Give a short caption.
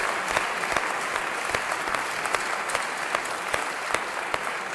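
Audience applauding: many hands clapping in a dense, steady sound that holds throughout.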